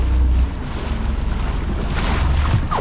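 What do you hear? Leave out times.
Motorboat engine running under way, with wind buffeting the microphone and water splashing off the bow.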